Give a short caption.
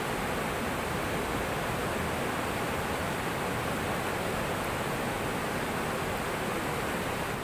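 Fast river rapids rushing over boulders: a steady, loud rush of water.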